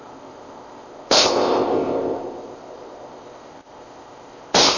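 Two suppressed rifle shots about three and a half seconds apart, each a sharp report followed by an echo that dies away over about a second. The suppressor has two extra rings added, and the noise isn't that bad: quiet enough to shoot without earmuffs.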